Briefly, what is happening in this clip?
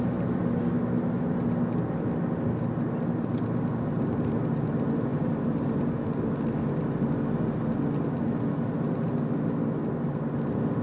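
Car driving steadily on an open road: a constant drone of engine and tyre noise with a few held low tones.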